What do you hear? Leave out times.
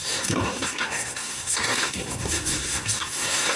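Steel drive roller drum of a reel mower being worked loose from its frame by hand: scattered metallic clinks, knocks and scraping as the drum shifts against the side plates.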